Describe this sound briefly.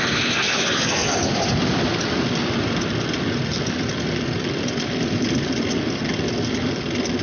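Street traffic and road noise heard from a bicycle riding along a city street.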